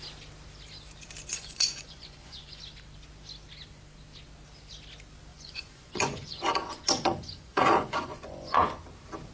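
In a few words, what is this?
door latch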